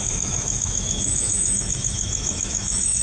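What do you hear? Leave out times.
Night insects, crickets among them: a steady high trill.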